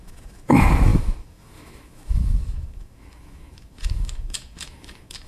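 A hand-lever valve spring compressor working a valve spring on a cylinder head: a loud knock about half a second in, then a few duller thumps and light metal clicks as the spring is compressed and the retainer is seated.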